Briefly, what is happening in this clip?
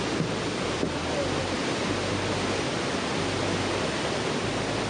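Mountain river rushing over rocks and a waterfall, a loud, steady wash of water noise.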